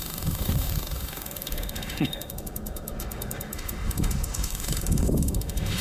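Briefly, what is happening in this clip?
Fishing reel being cranked, a fine steady ticking, as a walleye is brought up to the net, over a low rumble.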